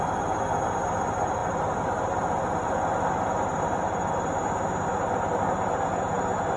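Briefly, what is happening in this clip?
Indesit IWC71252 front-loading washing machine on its spin cycle: the drum spinning at speed with a steady whirring rush and a faint high whine above it.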